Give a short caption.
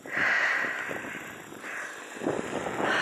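Heavy breathing close to the microphone.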